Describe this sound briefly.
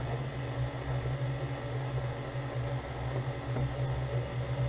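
Electric stand mixer beating cake batter at low speed, a steady motor hum.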